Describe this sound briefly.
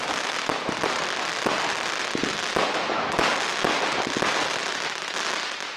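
Fireworks display firing shot after shot.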